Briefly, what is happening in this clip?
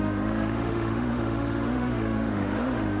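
Single-cylinder trail motorcycle engine running at steady, fairly high revs, its pitch dipping and recovering slightly.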